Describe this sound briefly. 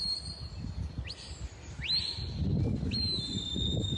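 Birds singing, short chirps and slurred notes repeating without a break, over gusts of wind buffeting the microphone.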